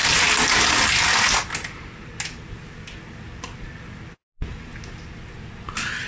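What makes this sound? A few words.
food packaging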